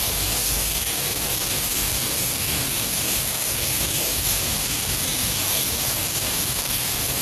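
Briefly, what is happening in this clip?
A waterfall pouring steadily down a rock face: an even, unbroken rush of water, bright and hissy.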